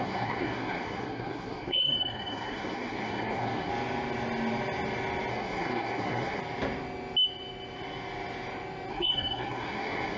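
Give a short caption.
A 2008 Haas SL-40T CNC lathe running under power: a steady mechanical hum with a few held tones.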